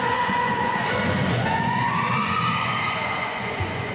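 Basketball bouncing on a gym floor, with dull thuds about a second in and just before the end. Under it runs a steady high-pitched tone that steps up in pitch about one and a half seconds in.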